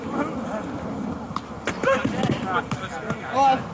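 Foam-padded boffer weapons striking shields and bodies in a melee: a handful of sharp hits between about one and a half and three seconds in, the loudest near two and a half seconds, with distant players' shouts.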